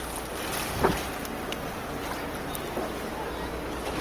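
Steady rush of water along the hull of a sailboat under way, with wind buffeting the microphone. There is one brief louder knock about half a second in.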